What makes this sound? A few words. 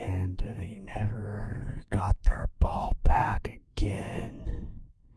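voice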